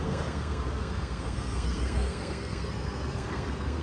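Street traffic: a vehicle's low engine rumble passing close, strongest in the first half, over steady street noise and faint chatter.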